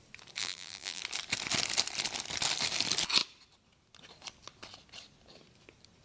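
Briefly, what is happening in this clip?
Clear plastic wrap being torn and crinkled off a small cardboard soap box.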